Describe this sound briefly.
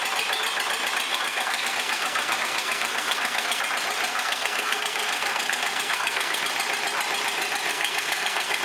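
Zetor 25K tractor's two-cylinder diesel engine idling steadily.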